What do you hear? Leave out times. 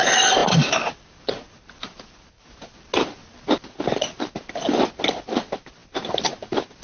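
Someone chewing crunchy food close to the microphone: irregular small crunches and clicks.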